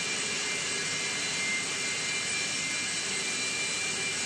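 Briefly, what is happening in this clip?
DENAIR DAC-300 centrifugal air compressor running loaded: a steady, loud machine noise with several high, steady whining tones over it.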